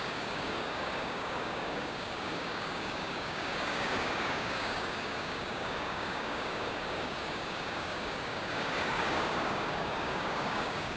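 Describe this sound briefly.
Airflow rushing over the microphone of a camera mounted on a hang glider in flight: a loud, steady rush of wind that swells louder several times.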